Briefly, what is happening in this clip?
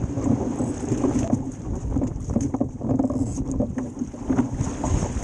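Wind buffeting the microphone of a stern-mounted action camera on a fast-sailing Club 420 dinghy, with water rushing and splashing along the hull. The gusting rises and falls unevenly.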